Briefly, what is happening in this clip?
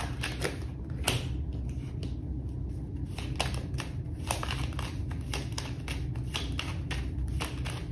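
A deck of tarot cards being shuffled by hand, cards slid from hand to hand: a quick, irregular patter of soft card clicks and slaps, over a steady low hum.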